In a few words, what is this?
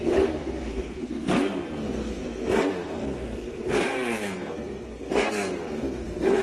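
motorcycle engine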